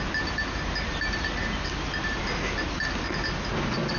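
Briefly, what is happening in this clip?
A small metal bell tinkling in short, irregular clinks, all at the same bright pitch.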